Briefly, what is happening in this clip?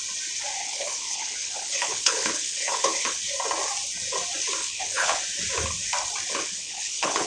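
Onions, green chilies and ginger garlic paste frying in oil in a non-stick pot, with a steady sizzle.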